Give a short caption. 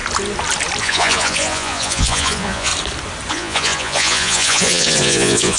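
Lake water splashing as a hooked fish is played on a spinning rod and brought to a landing net.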